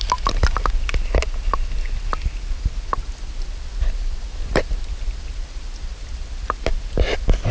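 Underwater sound picked up by a camera held in the sea: a steady low rumble with scattered sharp clicks and knocks, bunched near the start and again a little before the end.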